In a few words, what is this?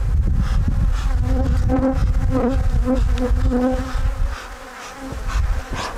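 honeybees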